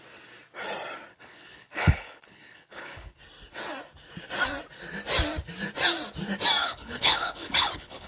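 A man laughing hysterically in choppy, wheezing bursts and gasping for breath. The laughing grows louder about four seconds in.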